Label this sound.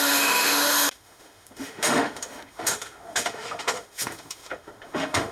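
angle grinder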